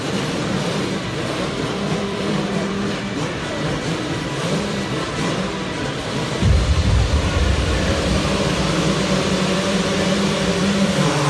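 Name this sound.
motocross bikes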